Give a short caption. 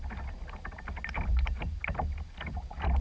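Canoe being paddled: a wooden paddle dipping and pulling through the water, with scattered small splashes and drips around the hull over a low, steady rumble.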